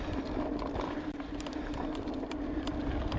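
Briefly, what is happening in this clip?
Mountain bike rolling along a dry dirt singletrack: tyres on dirt and loose rock under a steady hum.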